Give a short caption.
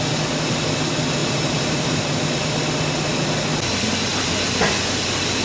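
Steady hum and hiss of CNC machining centres running, with several steady tones.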